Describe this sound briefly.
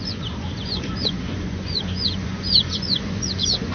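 Newly hatched chicks peeping in a group.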